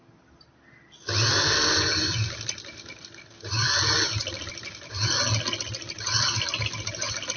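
Manual sewing machine stitching through a strip of cloth folded into eight layers, a test of whether it can sew thick layers cleanly. It starts about a second in and runs in about five short bursts of needle clatter with brief pauses between.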